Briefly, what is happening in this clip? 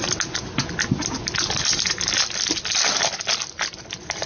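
Foil Yu-Gi-Oh! booster pack wrapper being torn open and crinkled in the hands, a dense run of sharp crackles.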